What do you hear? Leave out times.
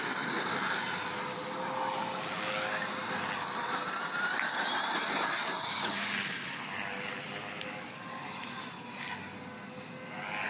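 Traxxas E-Revo 1/10-scale brushless electric RC monster truck's motor and gears whining high, rising and falling as it accelerates and slows, in four swells.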